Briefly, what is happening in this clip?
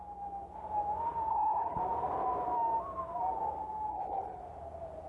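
Title-sequence soundtrack.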